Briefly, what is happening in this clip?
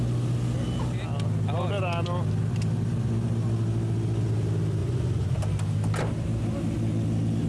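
Citroën C2 rally car's engine running steadily at idle, heard close up around the cockpit.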